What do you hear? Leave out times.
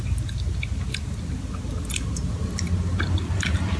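A person chewing raw calamondin fruit close to the microphone, wet mouth sounds with scattered small clicks.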